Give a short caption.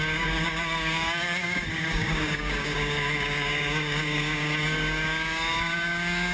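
Club 100 TKM 115cc two-stroke kart engine at racing revs.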